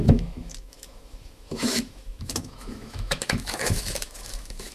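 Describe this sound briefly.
Plastic wrapping being torn and crinkled off a sealed trading-card box.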